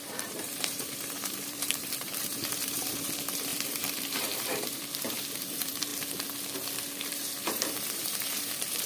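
Small mourala fish frying in hot oil in a kadai, sizzling steadily, with a few scrapes and taps of a wooden spatula as the fish are stirred and turned over to fry the other side.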